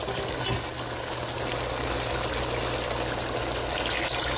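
Chicken in a curry sauce sizzling in a cooking pot, with a single spoon knock about half a second in. Around three and a half seconds in comes a louder splashing stretch, like liquid being poured into the pot.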